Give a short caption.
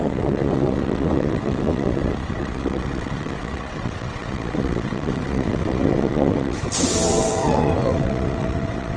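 Railroad crossing warning bell ringing in a steady, even rhythm while the crossing lights flash and the gates lower.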